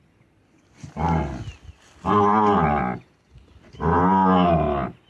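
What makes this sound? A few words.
cow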